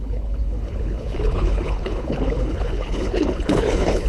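A hooked fish splashing and thrashing at the surface of the water beside shoreline rocks as it is brought in, with water sloshing. The splashing is irregular and grows busier after about a second and a half, with one sharper splash near the end.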